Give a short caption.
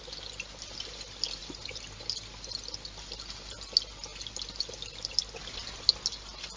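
Small stone garden fountain trickling and splashing into its basin, faint and steady, with many small irregular drips.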